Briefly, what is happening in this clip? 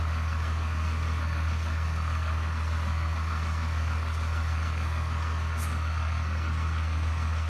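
Diesel school bus idling at its stop, a steady low drone.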